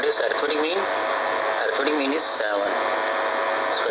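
A person speaking throughout, over a faint steady hum.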